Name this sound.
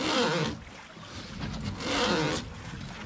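boat oar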